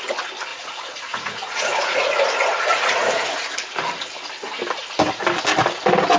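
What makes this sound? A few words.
pouring water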